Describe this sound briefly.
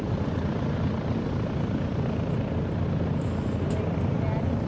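Boeing B-29 Superfortress's four Wright R-3350 radial engines running as the bomber taxis: a loud, steady, deep drone of engines and propellers.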